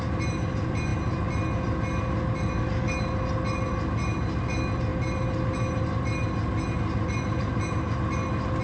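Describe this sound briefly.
Diesel-electric locomotive engine running steadily, heard from inside the cab as the locomotive rolls slowly along the track.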